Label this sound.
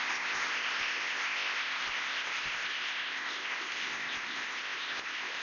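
applause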